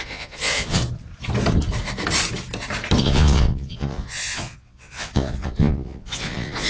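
A woman panting heavily in short, uneven breaths, with knocks and handling thumps against a door and wood around the phone. There is a louder thump about three seconds in and a sharp knock about five and a half seconds in.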